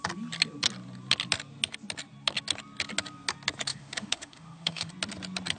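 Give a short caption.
Typing on a computer keyboard: quick, irregular key clicks with short pauses between bursts.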